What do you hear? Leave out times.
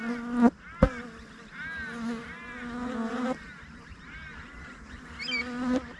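Flies buzzing close to the microphone, the hum rising and falling in pitch as they circle. A few sharp clicks cut through.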